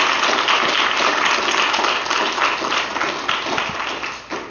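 Audience applauding, a dense patter of many hands clapping that gradually dies away near the end.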